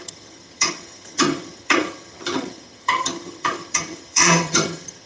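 A series of faint, light metal clicks and taps, about one or two a second, the loudest a little past halfway: a hex key working the set screws that lock the upper blade-guide blocks on a Delta bandsaw.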